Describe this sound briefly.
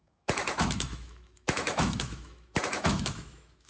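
Gunfire from an AR-15-style rifle at a shooting range.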